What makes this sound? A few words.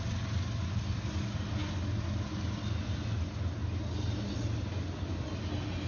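freight train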